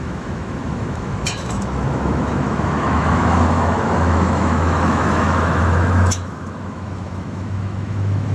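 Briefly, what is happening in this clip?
Outdoor sound around a kerosene-fired Stirling engine fan running.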